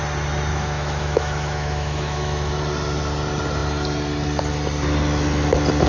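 Steady low hum with several fixed tones inside a car cabin, with a sharp click about a second in and a few light knocks near the end as the phone is handled.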